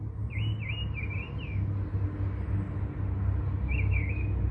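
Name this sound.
bird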